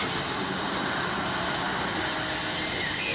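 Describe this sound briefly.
Steam locomotive standing with a steady hiss of escaping steam, with a few light knocks.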